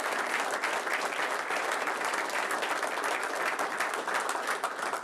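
A group of people applauding, many hands clapping steadily; the applause cuts off suddenly near the end.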